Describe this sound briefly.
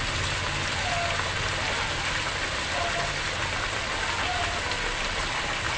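Ground chili spice paste sizzling as it fries in hot oil in a wok: a steady hiss with small crackling pops while the paste is sautéed.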